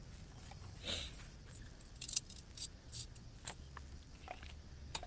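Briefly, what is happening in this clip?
Scattered light clicks and taps at irregular intervals, like small objects being handled.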